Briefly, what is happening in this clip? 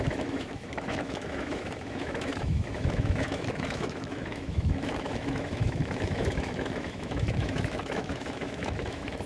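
Mountain bike descending a rough trail at race speed: a continuous rush of tyres over dirt and rock with the bike rattling over the terrain, and heavier low thumps now and then.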